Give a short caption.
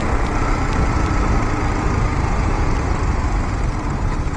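Steady motorcycle riding noise: engine and wind rushing past, heavy in the low end.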